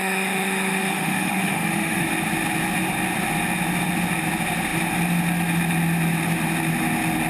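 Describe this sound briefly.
Engine of an open-cockpit vintage race car heard onboard, running hard at high revs with wind noise.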